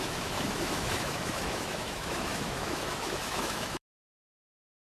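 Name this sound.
ocean waves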